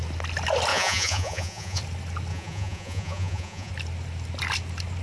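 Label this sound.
water splashing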